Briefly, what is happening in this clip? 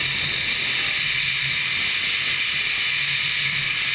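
DMG Mori NVX5100 vertical machining centre milling a metal part: a steady high hiss from the spindle and the cut, over a low hum that swells and fades.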